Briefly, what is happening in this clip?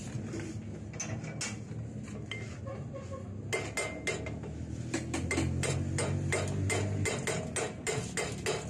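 Hammer striking the steel rotor hub on the shaft of a homemade corn mill. There are a few scattered blows first.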